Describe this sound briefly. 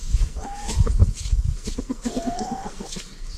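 Chickens clucking in a quick run of clucks with short rising calls.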